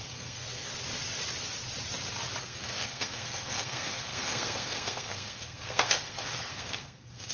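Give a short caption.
Sweatshirt fabric rubbing and brushing against the microphone: a steady rustling hiss with a few sharp knocks.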